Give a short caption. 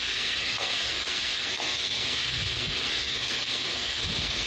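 Chicken pieces sizzling steadily as they fry in hot oil in a kadhai, with a few sharp clinks of a metal spoon and tongs against the pan as they are turned.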